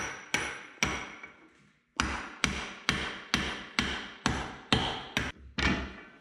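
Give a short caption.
Hand hammer striking the steel pin at the blade cylinder's mount on a Kubota KX121-3 excavator's dozer blade, to drive the pin out and remove the blade.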